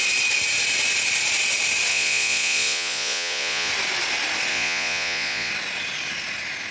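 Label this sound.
power tool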